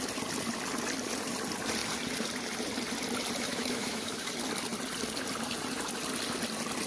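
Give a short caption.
Shallow water trickling and flowing steadily over sand, a continuous even rush with no distinct splashes standing out.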